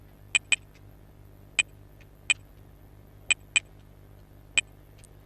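Computer keyboard keys clicking as digits are typed one at a time: single clicks and quick pairs at irregular gaps of about a second, over a steady low electrical hum.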